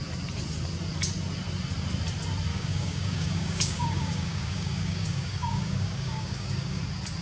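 Outdoor background: a steady low rumble and a faint steady high hum, with a few short faint chirps about three and a half, five and a half and six seconds in, and two sharp clicks about a second and a half and three and a half seconds in.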